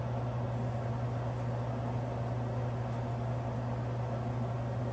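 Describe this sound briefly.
Steady machine hum, with a few light clicks and knocks now and then.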